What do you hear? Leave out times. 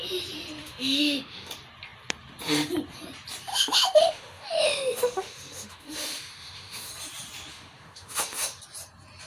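Water poured from a cup splashing over a small child in a plastic basin, in several pours, with the child's voice and laughter in between.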